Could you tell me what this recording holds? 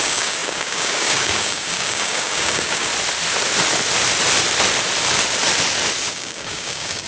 Sound effects > Objects / House appliances
A recording of bubble wrap being ripped, squashed, squeezed and popped. Recorded using Zoom F3. Rode NTG4. Dual Mono.
bubble-wrap, handled, popped, ripped, rustling, squashed, squeezed